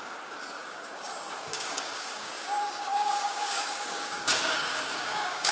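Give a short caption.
Ice hockey play on a rink: sharp knocks of sticks and puck on the ice and boards come at irregular intervals over steady arena noise, with short shouts from players or spectators now and then.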